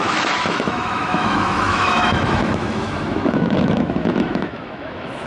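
Fireworks display: aerial shells bursting with sharp bangs over a rumbling haze, with a rapid run of crackling reports about three and a half to four and a half seconds in, then dying down.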